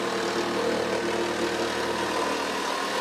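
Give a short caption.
Handheld electric power saw cutting through OSB sheathing.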